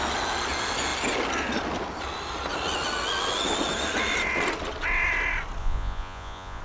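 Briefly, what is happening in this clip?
Tamiya Bush Devil RC monster truck's Kyosho Le Mans electric motor and gearbox whining, the pitch rising and falling as the throttle is worked. A steady low rumble of wind on the microphone runs underneath.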